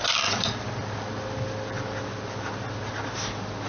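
A short rustle of paper being handled near the start, then faint scratching of a pencil writing on paper.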